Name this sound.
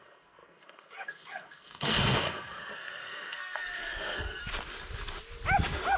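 gunshot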